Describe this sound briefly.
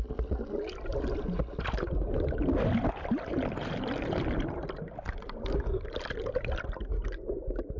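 Water sloshing and gurgling around a GoPro as it moves underwater and breaks the surface, with many sharp knocks and splashes.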